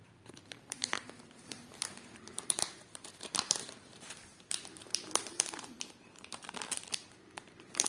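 A parakeet's beak crinkling and tearing at thin plastic wrapping: irregular bursts of crackling that begin about half a second in, with the loudest flurry near the end.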